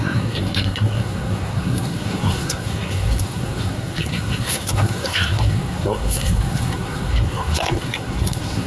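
Cat eating dry kibble: faint, irregular crunches and clicks.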